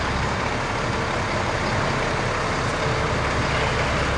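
Diesel engine of a semi-truck tractor running as the truck drives slowly towing a heavy trailer: a steady low drone.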